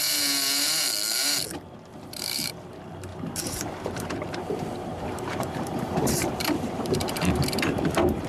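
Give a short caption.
Fishing reel's drag clicker buzzing steadily as line peels off the spool.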